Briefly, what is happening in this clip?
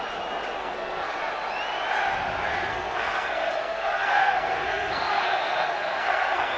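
Football stadium crowd.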